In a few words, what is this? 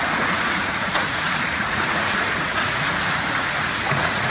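swimming splashes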